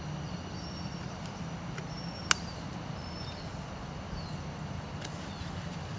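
Outdoor ambience: a steady low hum with faint high chirps, broken by one sharp click a little under halfway through.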